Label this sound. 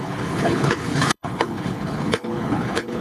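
metal striking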